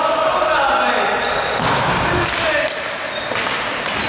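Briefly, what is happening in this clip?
Indoor hockey play in a sports hall: shoes squeaking on the wooden floor, sharp knocks of sticks on the ball, and players' shouts, all echoing in the hall.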